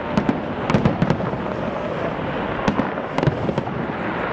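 Fireworks display: a continuous din of aerial shell bursts with irregular sharp bangs and crackles, thickest about a second in and again after three seconds.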